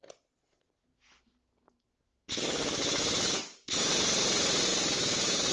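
Pneumatic impact wrench hammering on a freewheel remover, trying to unscrew a seized freewheel from a BMX hub. It comes in two bursts: a short one about two seconds in, then after a brief pause a longer one of about three seconds. The freewheel does not break loose.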